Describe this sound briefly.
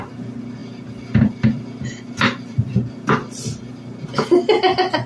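Kitchen knife cutting peeled eggplant into cubes on a bamboo cutting board.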